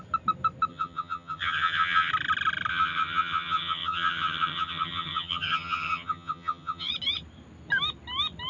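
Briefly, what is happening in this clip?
Ruddy-breasted crake calling.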